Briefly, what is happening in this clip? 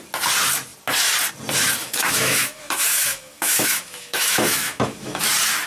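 A sponge scrubbing flour off a kitchen worktop in quick back-and-forth strokes.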